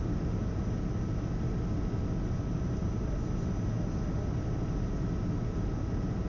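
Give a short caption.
Helicopter in flight: a steady, loud rotor and engine drone with a constant high whine over it.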